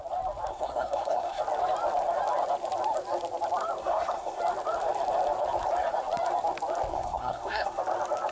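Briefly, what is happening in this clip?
A large flock of snow geese calling, a dense chorus of many overlapping honks.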